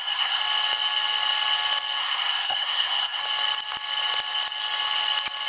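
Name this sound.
whine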